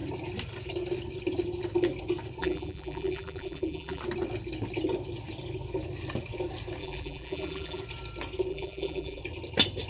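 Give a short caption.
Water running and splashing steadily into a plastic knapsack sprayer tank as it is filled to mix pesticide.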